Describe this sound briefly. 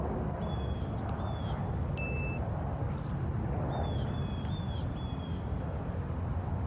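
A flock of common grackles calling.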